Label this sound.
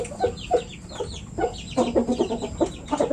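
rooster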